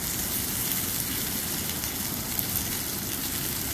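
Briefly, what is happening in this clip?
A pile of nylon winter clothing—snow pants, coats and jackets—burning in an open fire: a steady rush of flame with scattered small crackles and pops.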